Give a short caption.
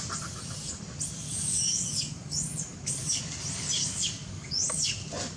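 Many short, high-pitched squeaky chirps, coming irregularly over a steady low background rumble.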